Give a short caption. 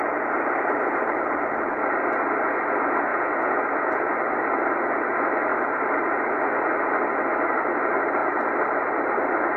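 Tecsun PL-880 shortwave receiver's speaker playing steady static while tuned in lower sideband on the 80-metre band, the hiss cut off sharply above the voice range.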